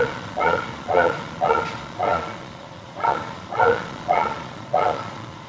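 A dog barking repeatedly, about two barks a second, with a short pause near the middle.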